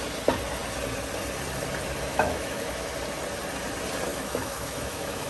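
Spinach greens simmering in a pot with a faint, steady sizzle. A wooden spatula knocks and scrapes against the pot a few times as the greens are lifted out.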